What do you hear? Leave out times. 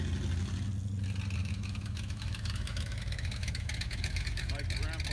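Old cars' engines rumbling at low speed as they drive slowly past: a mid-1960s Plymouth hardtop pulling away.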